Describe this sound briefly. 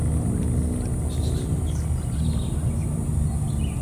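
Outdoor ambience: a steady low rumble with a constant faint high hiss, and a few faint short high chirps here and there.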